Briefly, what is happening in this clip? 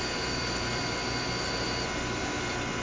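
Motor-driven bellows drive of a MAT 253 isotope-ratio mass spectrometer running during bellows calibration, over a steady machine hum with several fixed whining tones.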